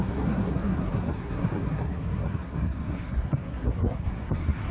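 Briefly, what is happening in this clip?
Wind buffeting the phone's microphone on a moving motorcycle, a dense low rumble with irregular gusty thumps, over the motorcycle's engine and road noise.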